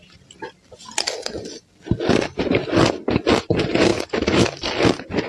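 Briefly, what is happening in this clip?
Shaved ice crunching, chewed close to the microphone, with a metal spoon scraping through the ice in a glass jug.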